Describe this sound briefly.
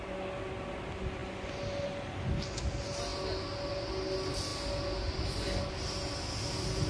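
Steady industrial machinery noise: a continuous low rumble with a constant hum.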